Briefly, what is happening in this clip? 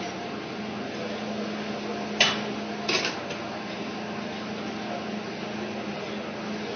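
Sharp metallic clicks of a 30-bore (7.62×25 mm) pistol's slide and action being worked by hand.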